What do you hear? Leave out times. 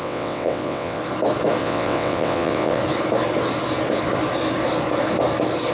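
Marker pen writing on a whiteboard.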